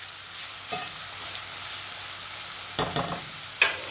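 Chopped onion, garlic and ginger sizzling steadily in hot oil in a non-stick pan as they are sautéed toward browning. A spatula scrapes and knocks against the pan about a second in and again a few times near the end.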